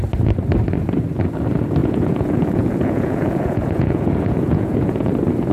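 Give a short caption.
Aerial fireworks going off in rapid, overlapping bangs.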